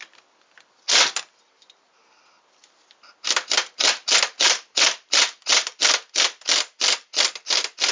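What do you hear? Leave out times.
Air impact wrench hammering a nut off a hydrostatic transmission's input shaft. It comes in two short bursts.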